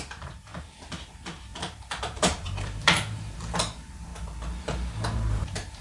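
Small screwdriver undoing the captive screws of a MacBook's memory cover in the battery bay, with irregular small clicks and light knocks as the screws turn and the cover is handled.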